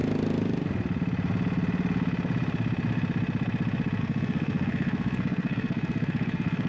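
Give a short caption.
Crosskart's Predator 459 single-cylinder engine running hard under load through a lap, its revs rising and falling.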